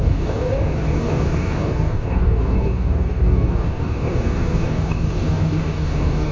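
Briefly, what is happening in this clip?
Cabin sound of a New Flyer D40-LF diesel city bus under way: engine and drivetrain running with a steady low rumble and road noise.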